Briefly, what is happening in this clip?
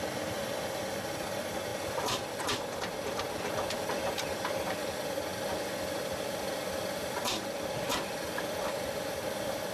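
Tractor engine running steadily.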